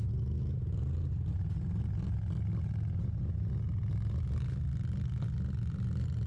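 ATV engine running while the quad rides over a rutted mud trail, with a heavy, steady low rumble and a few short clatters on top.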